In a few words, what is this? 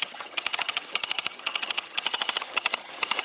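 airsoft gun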